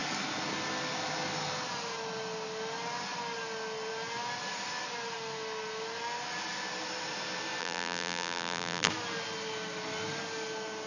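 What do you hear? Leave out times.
iRobot Scooba 230 floor-scrubbing robot running, a steady motor whir with a whine that wavers up and down in pitch again and again.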